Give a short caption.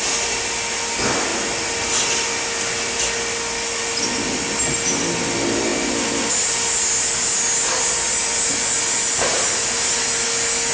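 Loud, steady machinery noise in a metal fabrication shop: a constant motor hum under a wash of noise.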